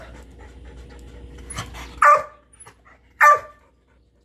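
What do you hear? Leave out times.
Dog barking in short high yips.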